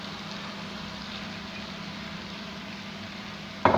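Bhaji cooking in a pan over a gas flame: a steady low hiss with a constant hum underneath. Near the end, a single sharp knock as the wooden spatula strikes the pan.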